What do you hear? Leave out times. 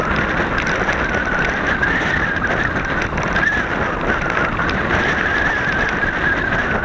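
Wind buffeting the microphone of a camera on a mountain bike, over the steady tyre noise and small rattles and knocks of the bike riding a rough dirt singletrack.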